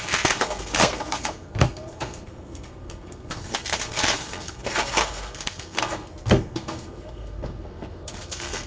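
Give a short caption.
Trading card packs being torn open and the cards handled.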